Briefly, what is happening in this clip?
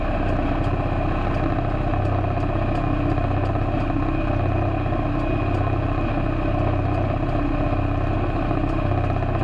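Tractor engine running steadily as it pulls and drives a four-basket rotary hay tedder working through cut hay.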